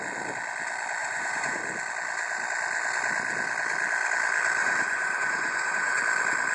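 Radio-controlled Scania truck model running under load with a child riding on its trailer: a steady mechanical whine from its drive that grows gradually louder.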